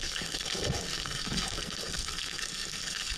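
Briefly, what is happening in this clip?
Underwater reef ambience heard through a camera housing: a steady, dense crackle of tiny clicks, the sound of snapping shrimp on a coral reef, with a few louder swishes of water moving past the camera.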